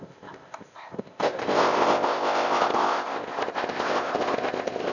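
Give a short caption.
107mm rocket launching from an improvised ground launcher.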